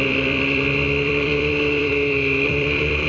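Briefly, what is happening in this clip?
YCF 125cc four-stroke pit bike engine heard from onboard at speed, its pitch climbing under throttle and dropping sharply several times as the throttle is closed for corners, with a steady hiss underneath.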